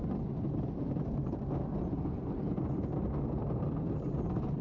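Wooden roller coaster train rolling along the top of the lift hill toward the first drop: a loud, steady rumble of its wheels on the wooden track.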